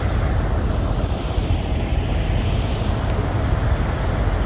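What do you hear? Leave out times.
Steady low rumble of idling truck engines, with general outdoor background noise.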